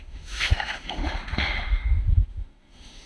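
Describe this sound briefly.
Water sloshing and splashing around the legs of a man wading in a shallow creek with a cast net.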